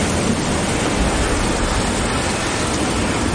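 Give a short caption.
Steady rain falling through a leafy tree canopy.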